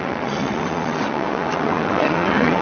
Children playing at the square, people enjoy the sun, traffic noise.
13 October 2018, ~14:00